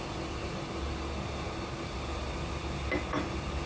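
Steady low hum and hiss from a stovetop pot of water heating back toward the boil, with two light clicks a quarter second apart about three seconds in.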